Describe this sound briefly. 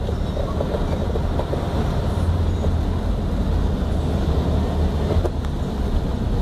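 1969 Volkswagen Beetle's air-cooled flat-four engine running steadily as the car drives, with road and wind noise.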